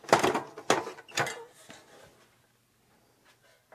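Metal top cover of a Zenith VCR being slid and lifted off the chassis: three short clattering knocks within the first second and a half, then quiet.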